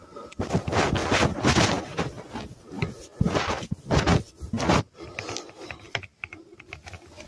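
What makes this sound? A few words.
footsteps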